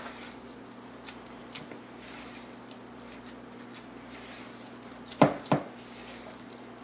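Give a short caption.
Wooden spoon stirring and folding a stiff, cheesy pizza-crust dough in a plastic mixing bowl: soft scraping with scattered sharp knocks of the spoon against the bowl.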